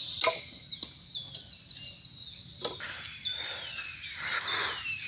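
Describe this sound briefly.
A hatchet chopping into a branch.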